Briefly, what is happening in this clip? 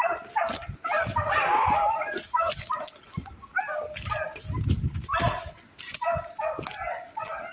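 A pack of rabbit hounds baying in a ragged chorus, the sign of dogs running a rabbit's trail.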